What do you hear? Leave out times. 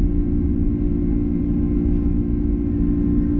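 Boeing 767 jet engines at takeoff power heard from inside the cabin, over the rumble of the takeoff roll.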